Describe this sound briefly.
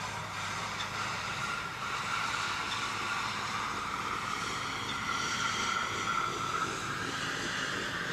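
An engine running steadily.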